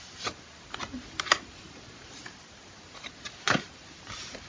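Mostly near silence with a handful of faint, sharp taps and flicks of tarot cards being drawn and laid down; the two loudest come near the end.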